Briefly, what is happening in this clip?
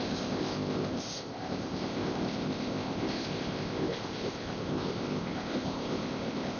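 A CSX freight train's cars (steel gondolas, covered hoppers and tank cars) rolling past at close range: steady, loud noise of steel wheels running on the rails.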